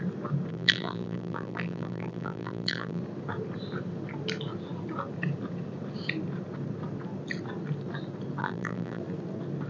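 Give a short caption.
Close-up mouth sounds of a person chewing beef-tripe koi salad with fresh vegetables.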